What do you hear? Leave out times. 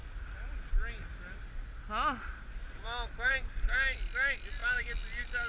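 Steady wind and water noise on a boat at sea.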